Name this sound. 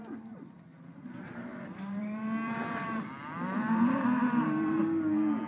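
cattle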